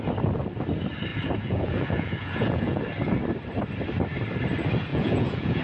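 Passenger coach of a moving train, heard from its open doorway: wheels rattling and knocking over the rails, with a steady rush of air.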